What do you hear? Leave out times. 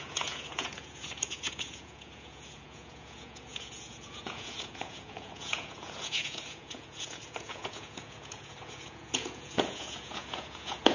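Irregular rustling, scraping and tapping of a cardboard box and its paper inserts being handled and lifted out by hand, with a couple of quieter lulls.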